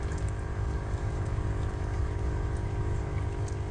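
Small electric water pump humming steadily, with water from an inlet splashing into a crayfish tank.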